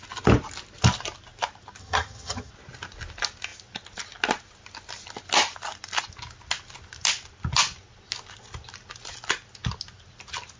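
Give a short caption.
Hands working on a smartphone and its repair parts: quiet, irregular sharp clicks and taps.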